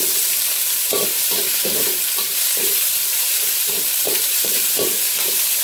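Bok choy stems stir-frying in an aluminium wok: a steady sizzle, with the metal spatula repeatedly scraping and knocking against the pan, about two strokes a second.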